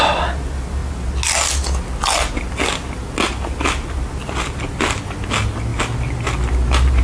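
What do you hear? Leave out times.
Close-up biting and chewing of tortilla chips topped with cheese sauce.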